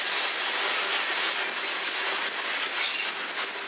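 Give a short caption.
Coal train's freight cars rolling past on steel rails: a steady rush of wheels with repeated clicks as the wheels cross rail joints.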